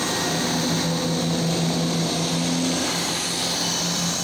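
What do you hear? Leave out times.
A TransPennine Express diesel multiple unit running past the platform at close range: a steady diesel engine drone over the rushing noise of the wheels and air.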